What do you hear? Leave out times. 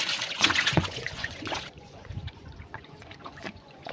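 River water splashing and trickling as a rubber bucket trap is worked over the side of a wooden canoe. There are two longer bouts of splashing.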